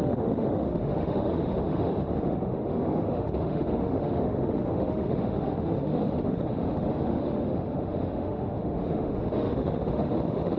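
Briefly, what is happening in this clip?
Steady wind noise rushing over the microphone of a Honda CB400 Super Bold'or motorcycle under way on the road.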